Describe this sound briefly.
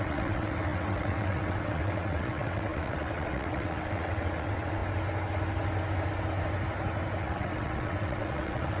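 A 2013 Dodge Ram 1500 pickup's engine idling steadily.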